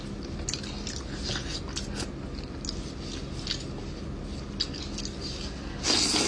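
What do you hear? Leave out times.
Close-up eating sounds: wet lip smacks, sucking and chewing as soft, fatty stewed fish is bitten and sucked from gloved fingers.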